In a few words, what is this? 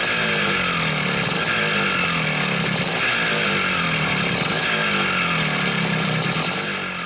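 motorcycle engine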